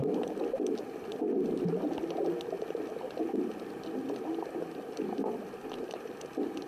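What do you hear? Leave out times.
Underwater water noise picked up by a waterproof compact camera's sealed microphone.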